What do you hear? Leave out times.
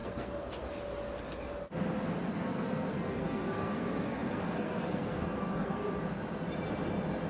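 Train noise throughout. First comes the steady ride noise inside a moving train carriage.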